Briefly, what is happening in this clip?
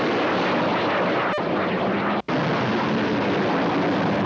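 Loud, steady rocket noise of a missile being launched from a warship, a dense rushing that continues throughout, with a few brief gaps where the sound cuts out.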